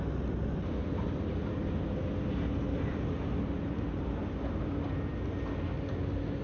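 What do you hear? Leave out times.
Diesel engines of heavy earthmoving machines (excavators and a road roller) running steadily, their pitch rising and falling as they work.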